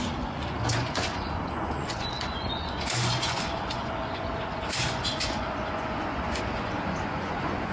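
Level crossing barrier mechanism as the booms rise to upright: three mechanical clunks, about a second in, about three seconds in (the loudest) and about five seconds in, over steady background noise.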